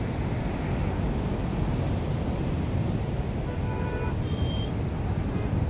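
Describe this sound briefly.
Steady rushing of heavy river floodwater pouring through barrage spillway gates, blended with the running of motorcycles and cars on the bridge road alongside.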